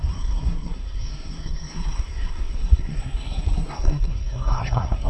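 RC model plane's motor whining at a steady pitch that sags slightly, then cuts off suddenly with a knock about three and a half seconds in as a plane hits the ground. Wind buffets the microphone throughout, and voices start near the end.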